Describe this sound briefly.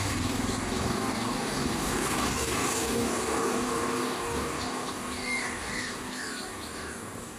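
Stork-billed kingfisher calling repeatedly, in series of short calls, mixed with other birds' chirps.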